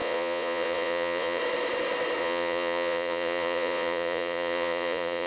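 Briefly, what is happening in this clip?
Helicopter in flight: steady engine and rotor noise with a constant whine, unchanging throughout.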